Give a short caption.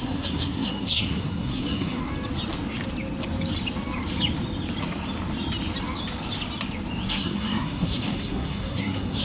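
Small birds chirping: many short, high chirps in irregular quick succession, over a steady low background rumble of outdoor noise.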